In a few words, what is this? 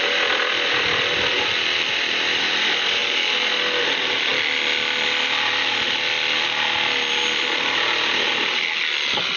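reciprocating saw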